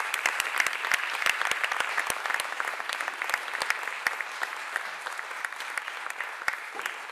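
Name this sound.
applause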